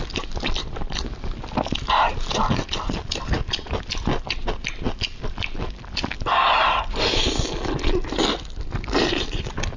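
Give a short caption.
Close-miked eating of braised pig's tail: biting, tearing and chewing the meat, with many quick wet mouth clicks and smacks.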